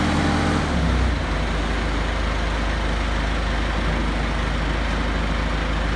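1986 John Deere 455E crawler loader's diesel engine running; about half a second in its speed drops and it settles into a steady, lower-pitched running.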